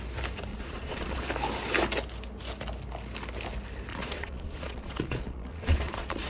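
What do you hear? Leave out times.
Unpacking handling noise.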